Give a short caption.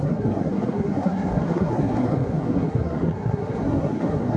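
Steam-hauled passenger coaches running at speed, with a steady rumble of wheels on the rails and scattered clicks over the track.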